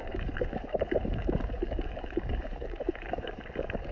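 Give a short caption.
Muffled underwater sound picked up through a camera's waterproof housing: a steady low water rush with dense crackling and popping throughout.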